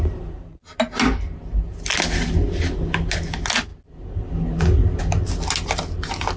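Thin plastic wrappers crinkling and crackling, with sharp clicks as individually packed combs and toothbrushes are picked up and handled on a plastic tray. The sound comes in two runs of quick crackles, each starting after a brief silence.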